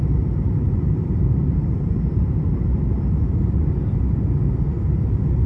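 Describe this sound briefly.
Cabin noise of a Boeing 737-800 on its landing approach, heard beside its CFM56-7B engine: a steady low rumble of engine and airflow.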